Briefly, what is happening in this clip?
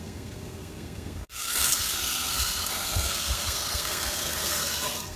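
Tap water running into a steel bowl of leafy plant shoots as hands rinse them.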